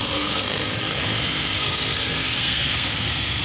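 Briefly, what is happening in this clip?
Engine of a moving passenger vehicle heard from its open-sided passenger compartment, running through traffic.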